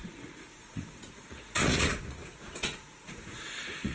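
A door being shut: a loud rush about two seconds in, followed just under a second later by a sharp click as it latches, with a few soft knocks before.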